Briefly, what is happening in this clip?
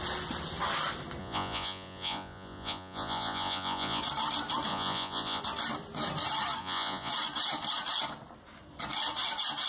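Hacksaw cutting through a stainless steel bolt held in a bench vise.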